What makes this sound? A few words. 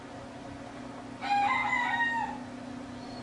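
rooster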